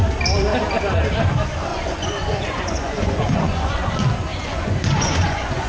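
Floorball match play in a large sports hall, echoing: repeated thuds of players' feet on the court floor, scattered stick-and-ball clacks with a sharp one about five seconds in, and players' short shouts.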